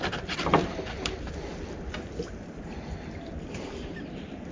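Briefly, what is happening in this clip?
Mangrove branches rustling and cracking as someone reaches into them from a small boat.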